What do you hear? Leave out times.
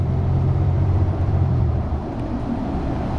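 Engine and road noise of a New Flyer Xcelsior XN60 articulated bus heard from inside the cabin, its Cummins ISL engine pulling with a strong low drone.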